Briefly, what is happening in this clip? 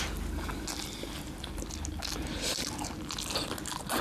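Two people eating rice and mutton curry with their hands, heard close up: chewing and crunching mouthfuls, with many short irregular clicks and wet squishes from mixing and biting the food.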